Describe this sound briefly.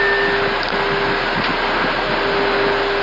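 Airbus A320 flight deck noise on approach with the landing gear down: a steady rush of air with a constant hum running through it, and a few faint clicks.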